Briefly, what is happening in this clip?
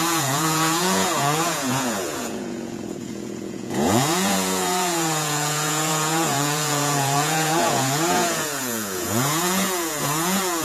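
Two-stroke chainsaw idling steadily.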